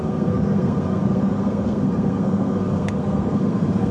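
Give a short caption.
Steady jet engine and air-system noise heard inside the cabin of a Bombardier Challenger business jet on the ground: a loud, even low hum with a thin high whine running over it.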